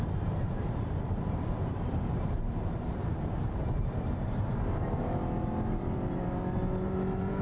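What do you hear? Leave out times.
Car engine heard from inside the cabin, accelerating hard.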